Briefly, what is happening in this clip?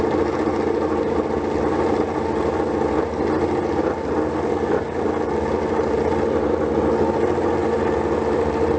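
Yamaha YZR-M1 MotoGP bike's inline-four engine idling steadily on its paddock stand.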